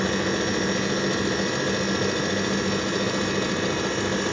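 Air conditioner running, very loud: a steady hum with several held tones over an even rushing noise.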